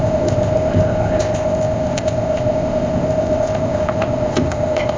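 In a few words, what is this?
plate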